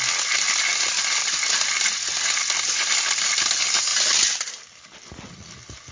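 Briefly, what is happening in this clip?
Two battery-powered toy train engines pushing head to head on plastic track, their motors running and wheels slipping with a dense crackling rattle.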